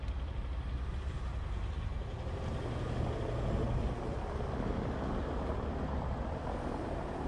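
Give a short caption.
Street traffic, with vehicle engines and tyres running past in a steady mix. A deep engine hum stays under it throughout.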